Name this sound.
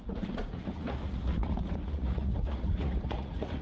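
footsteps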